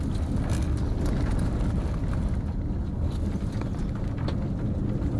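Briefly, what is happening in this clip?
Strong storm winds near a wedge tornado rushing and buffeting the microphone: a loud, steady low rumble.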